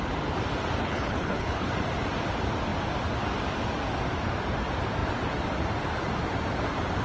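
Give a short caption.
Steady, loud rush of Iguazu Falls at the Devil's Throat: huge volumes of water pouring down and churning through the rocks close below, an even roar with no breaks.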